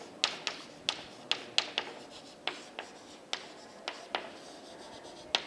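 Chalk writing on a chalkboard: a string of sharp, irregular taps with faint scratching between them, about two or three a second, as a word is chalked onto the board.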